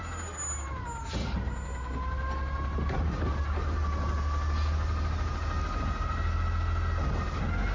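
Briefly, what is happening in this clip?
Natural-gas front-loader garbage truck running with its hydraulics working the Curotto Can arm.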